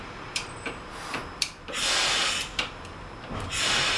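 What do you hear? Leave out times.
Opicina tramway car running on its track, heard from the driver's cab: a steady rumble and rattle of wheels and body.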